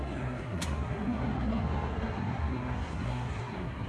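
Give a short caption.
A large vehicle's engine idling.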